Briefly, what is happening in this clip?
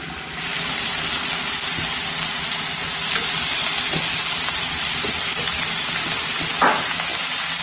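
Sliced onion and ginger sizzling in hot oil in a wok while a spatula stirs them, scraping and clacking against the pan.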